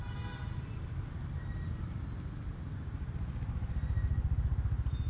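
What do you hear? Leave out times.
Street traffic going by: motorbikes and cars passing in swells.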